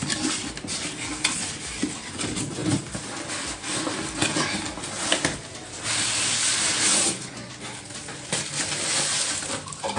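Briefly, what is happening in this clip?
A cardboard box and its packing being handled and pulled open: irregular knocks, scrapes and rustling as a tightly packed sandwich maker is worked out of it.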